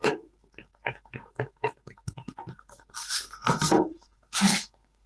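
Paintbrush working in a watercolour paint palette: a quick run of light taps, about five a second, then two short scrubbing swishes with a louder knock between them.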